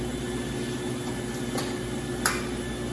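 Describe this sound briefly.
Steady low hum of café equipment.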